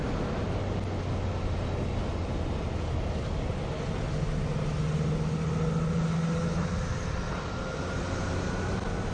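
Motorcycle engine running at a steady riding speed, with wind and road rush over it; the engine note climbs slightly through the second half.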